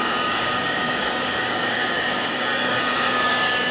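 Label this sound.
heat gun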